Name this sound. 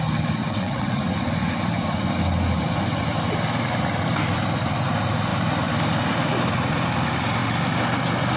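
motorcycle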